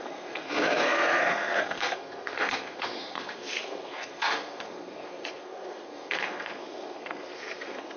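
Sheets of heavy art paper being slid and shuffled on a wooden tabletop: a long papery swish about half a second in, then several sharp taps and shorter rustles as sheets are picked up and set down.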